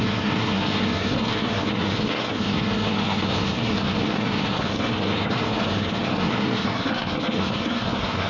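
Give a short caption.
1963 Wheel Horse 633 garden tractor's engine running steadily.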